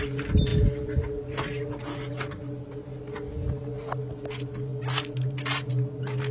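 Rustling, scraping and clicking handling noise from a hand-held phone camera being carried, with a cluster of low knocks in the first second, over a steady low hum.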